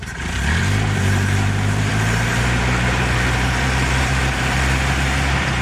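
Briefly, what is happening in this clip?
GAZ-69 jeep's four-cylinder flathead petrol engine running at low speed, its revs rising and falling several times as it creeps across rough ground.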